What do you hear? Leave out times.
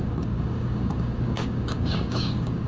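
Mini flathead screwdriver prying and scraping under a corroded metal battery contact in a plastic battery compartment: faint scratches and a few light clicks.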